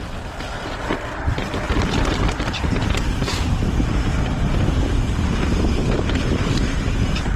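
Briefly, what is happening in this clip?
Mountain bike rolling over a rough dirt trail: tyre noise with knocks and rattles from the bike over rocks, and wind buffeting the microphone.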